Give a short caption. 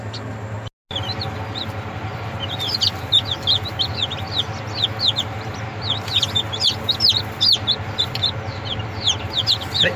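Chicken chicks hatching and peeping.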